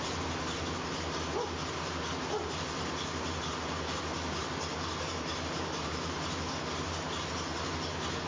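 1985 Corvette's 5.7-litre tuned-port-injected V8 idling steadily, with the air conditioning running while the system is being charged with R-12 refrigerant.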